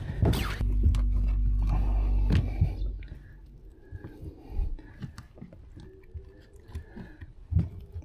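Handling noise as a freshly caught barramundi is laid on a measuring strip on a boat's carpeted deck: a few sharp knocks and quieter rustling and clicks. A steady low hum runs for about two seconds near the start.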